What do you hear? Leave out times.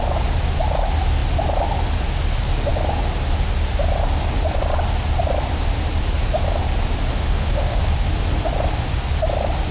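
Flock of wild turkey hens calling faintly.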